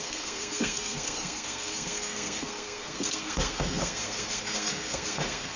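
Soapy kitchen sponge scrubbing a wooden cutting board in a stainless steel sink. The rubbing is faint, broken by a few light knocks.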